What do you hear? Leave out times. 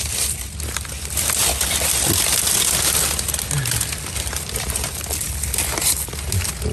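Dry grass and stalks rustling and crackling, with scraping and crunching of earth, as a crab burrow is dug open by hand.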